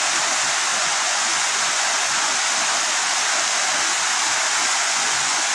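Steady rush of water from a river cascade, an even hiss that does not change.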